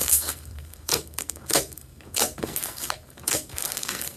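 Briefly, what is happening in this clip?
Hands squishing and stretching glossy slime.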